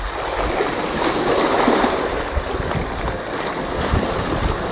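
Small sea waves washing and splashing over shoreline rocks, with gusty wind buffeting the microphone.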